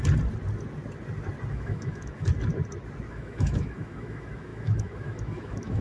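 Road noise heard from inside a moving car: a steady low rumble of tyres and engine, with a few louder low bumps as the wheels cross cracks and patches in the road.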